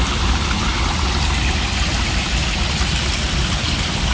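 Steady rush of running water from a stream and waterfall, with a low rumble underneath.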